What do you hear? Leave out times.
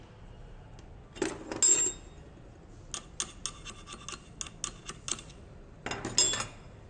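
Steel parts of a circuit breaker's chain mechanism clinking and rattling as a roller chain and a metal rod are handled.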